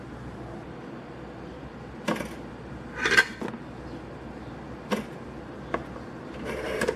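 Bread slices being put into a plastic pop-up toaster: a soft scrape about three seconds in, a few light clicks and knocks, and a quick run of clicks near the end.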